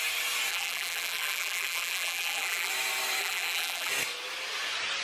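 Corded angle grinder running against steel, a steady high motor whine over harsh grinding noise. About four seconds in, the sound dips and changes character, then the grinding goes on.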